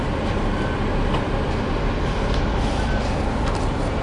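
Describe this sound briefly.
Double-decker bus engine and gearbox running with a steady low drone, heard from on board the bus.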